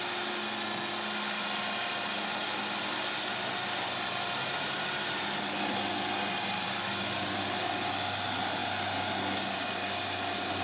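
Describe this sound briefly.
HobbyKing HK-450 electric RC helicopter spooling up.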